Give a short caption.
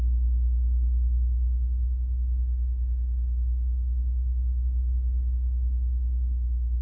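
Steady low hum of background room noise, unchanging throughout, with no other sound.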